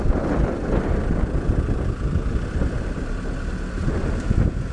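Open-sided safari vehicle driving across grassland: engine rumble mixed with wind buffeting the microphone, an uneven low rumbling noise with no clear engine tone.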